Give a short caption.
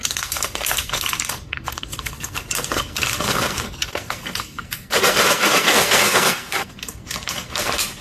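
Plastic snack pouch crinkling and rustling as it is handled and opened, in irregular spurts.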